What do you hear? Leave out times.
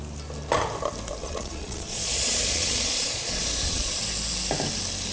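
Meat frying in hot oil in a pan: two sharp utensil clicks.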